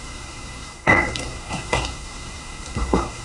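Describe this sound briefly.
Metal ladle scooping thick hot jam in an enamel pot.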